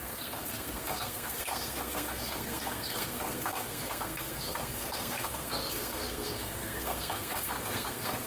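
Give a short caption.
Ground spice paste frying in hot oil in a pan, with a steady sizzle and many small crackles. A metal spoon stirs it through the oil.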